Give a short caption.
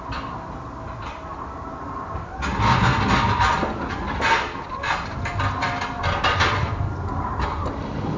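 Linde T16 electric ride-on pallet truck driving along a trailer floor.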